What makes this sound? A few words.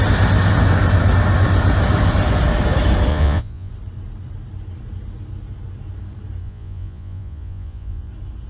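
locomotive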